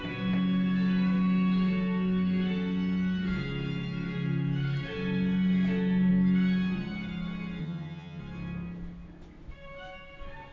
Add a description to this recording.
"Round Noon bells on November 7th, Saturday in the time of COVID19" Soundwalk, Chapter CXXXIX of Ascolto il tuo cuore, città. I listen to your heart, city, Saturday, November 7th, 2020, San Salvario district Turin, walking to Corso Vittorio Emanuele II and back, crossing Piazza Madama Cristina market; first day of new restrictive disposition due to the epidemic of COVID19. Start at 11:50 a.m. end at 00:17 p.m. duration of recording 27’19”, The entire path is associated with a synchronized GPS track recorded in the (kmz, kml, gpx) files downloadable here: